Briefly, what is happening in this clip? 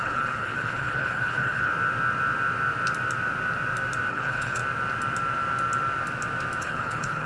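Steady high-pitched whine over a constant hiss from an ultrasonic oscillation and measurement rig, a probe-driven container.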